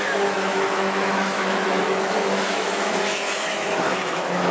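Engines of a pack of mini trucks racing on a dirt oval, running hard at full throttle in a loud, steady blend.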